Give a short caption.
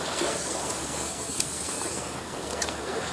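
Shoreline sea ambience: water lapping and washing against the shore rocks, with a steady low drone underneath and scattered small clicks and ticks.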